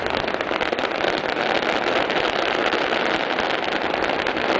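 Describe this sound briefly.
Aerial fireworks display: a dense, continuous run of crackling and popping shell bursts.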